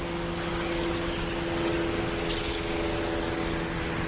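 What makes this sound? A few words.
motor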